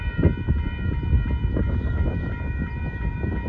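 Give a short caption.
Railroad grade-crossing warning bell ringing as one steady, ringing tone over the low rumble and occasional knocks of a passenger train moving away down the track.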